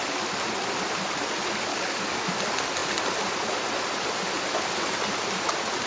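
Steady rush of a small waterfall pouring into a rocky stream pool, with a few light splashes from a dog wading through the water.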